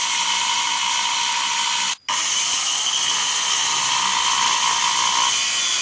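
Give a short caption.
Handheld JLD electric circular saw ripping a thick wooden board lengthwise.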